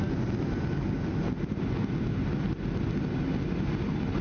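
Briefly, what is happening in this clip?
Cabin noise of a Boeing 737-800 landing, heard inside at a window over the wing: a steady, loud roar of engines and airflow.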